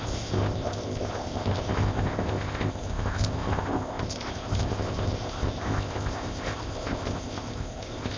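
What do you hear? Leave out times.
Wind buffeting the microphone of a bicycle-mounted camera while riding, over a steady rumble of tyres on tarmac, with scattered sharp clicks and rattles from the bike.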